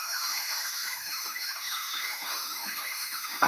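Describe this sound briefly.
Chicken pieces sizzling in a frying pan with soy sauce just poured over them: a steady sizzling hiss.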